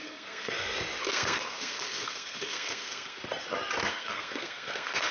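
A trading-card hobby box being unwrapped and opened by hand: a loud tearing crinkle of plastic wrap about a second in, then cardboard rustling and a few light knocks as the lid comes open.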